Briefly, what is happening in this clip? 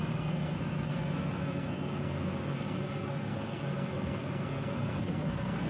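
Inside a MAZ-105 city bus under way: steady engine and road noise.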